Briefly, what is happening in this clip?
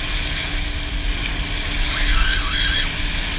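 Wind rumbling on the microphone over small waves washing onto the sand, with a faint steady hum underneath.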